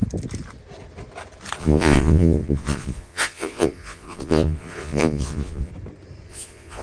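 Doors of a 2004 Ford F-250 Super Duty crew cab: a rear door pushed shut with a heavy thud about one and a half seconds in, then a run of sharp clicks and knocks from a door handle and latch as the front door is opened.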